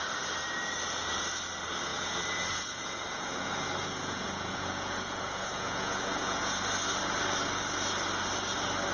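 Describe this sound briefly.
AgustaWestland AW139 helicopter running on the ground with its main rotor turning.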